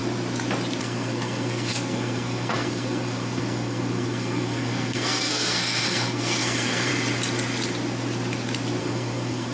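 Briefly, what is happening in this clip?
Paracord being worked and pulled through the holes of metal lamellar plates by hand.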